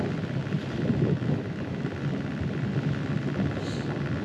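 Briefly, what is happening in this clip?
Yamaha XJR1300 motorcycle's inline-four engine running steadily under way, heard together with wind on the microphone.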